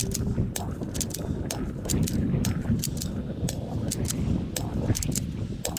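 A cheap spring-powered airsoft pistol being racked and fired again and again: a quick run of sharp plastic clicks and snaps at uneven intervals, over a low rumble.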